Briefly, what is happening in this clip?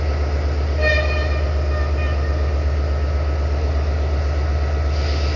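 Diesel locomotive idling at a standstill, a steady low throb.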